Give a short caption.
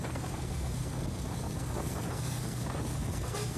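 Road-travel noise from a vehicle riding close behind a coach bus: a steady low engine drone with wind rushing over the microphone.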